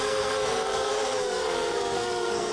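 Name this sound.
quadcopter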